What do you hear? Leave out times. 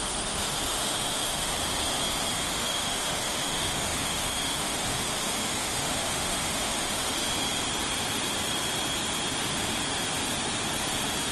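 Westinghouse J34 turbojet engine running on a test stand: a loud, steady rushing noise with a steady high whine.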